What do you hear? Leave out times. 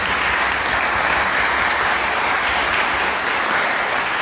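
Concert-hall audience applauding, a steady, unbroken clapping.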